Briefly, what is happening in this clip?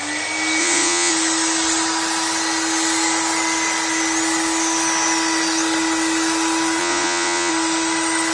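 PYE BV6 vacuum cleaner switched on.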